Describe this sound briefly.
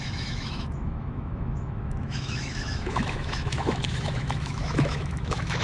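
Water sloshing and splashing around a kayak hull over a steady low rumble.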